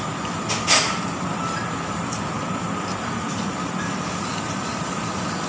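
Steady low mechanical drone, like a kitchen machine or extractor fan running, with one short noisy burst about a second in from the eating at the bowl.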